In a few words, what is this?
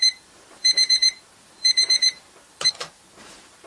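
alarm clock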